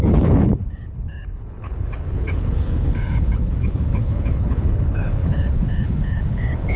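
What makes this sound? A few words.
variometer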